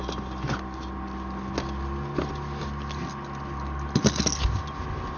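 Scattered knocks and clicks of handling in a fishing boat over a steady mechanical hum, with a brief flurry of clattering about four seconds in.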